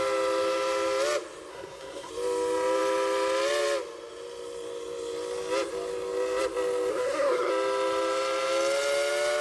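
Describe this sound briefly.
Crosby three-chime steam whistle on a steam locomotive, played as a tune.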